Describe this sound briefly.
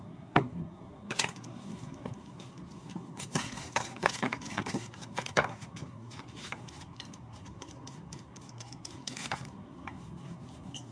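A small paint roller and a paint tray being handled on a craft table: scattered clicks, taps and short crackles.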